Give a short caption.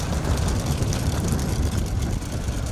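Vehicle engines and wind noise running steadily.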